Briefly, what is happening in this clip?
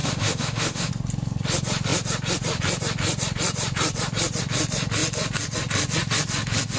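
Hand pruning saw cutting through a jackfruit branch in rapid, even back-and-forth strokes.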